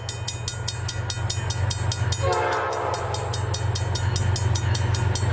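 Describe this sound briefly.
Eastbound CN freight train with a GE ES44DC diesel locomotive in the lead.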